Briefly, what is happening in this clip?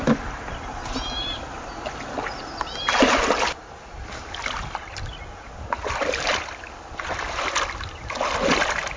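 Shallow river water splashing and sloshing in irregular bursts as a person wades through it in rubber waders.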